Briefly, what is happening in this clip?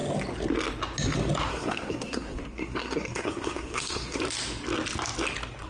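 Close-miked eating sounds: people chewing and tearing apart boiled chicken with many small wet clicks and crackles.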